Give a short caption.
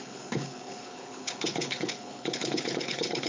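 Restored Seeburg Model K 58-note pneumatic stack being worked.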